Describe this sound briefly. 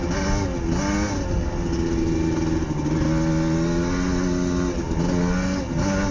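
Trail motorcycle engine running at a steady pitch.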